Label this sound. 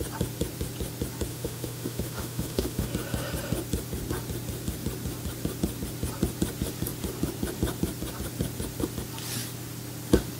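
pencil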